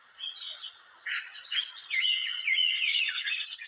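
Small birds chirping: quick gliding chirps from about half a second in, turning into a fast run of repeated sweeping notes in the second half.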